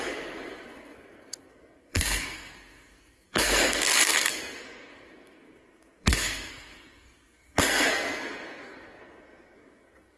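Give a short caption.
Roman candle firing shot after shot.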